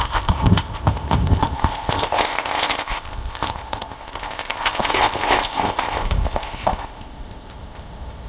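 Footsteps crunching over playground gravel, then clinks, knocks and a couple of short squeaks from a chain-hung tire swing as someone climbs onto it. The sound dies down about seven seconds in.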